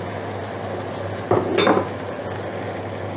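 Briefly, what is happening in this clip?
Spinach and diced onion sizzling in oil in a stainless steel frying pan as they are stirred.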